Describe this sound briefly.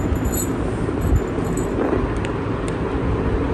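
A few brief, light metallic jingles over a steady background hiss, with a couple of soft knocks.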